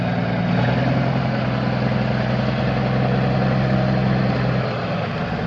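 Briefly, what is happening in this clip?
Caterpillar C15 inline-six turbo diesel engine of a 2003 Kenworth W900 semi truck running, its pitch shifting up and down in steps.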